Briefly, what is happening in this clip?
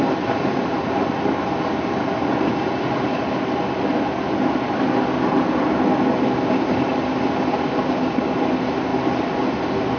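Steady road and tyre noise heard inside a car cruising on a highway.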